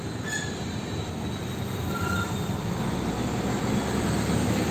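Hino diesel fuel tanker trucks driving past on a road: steady engine and tyre noise that grows louder as a truck comes close.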